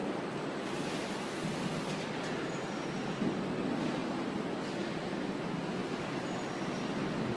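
Steady mechanical din of a carton packing line running: roller conveyors and packaging machinery, with no distinct knocks or thumps.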